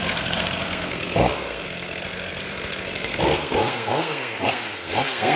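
Stihl MS 500i fuel-injected two-stroke chainsaw running steadily off the wood. In the second half it is blipped up and down about six times in quick succession.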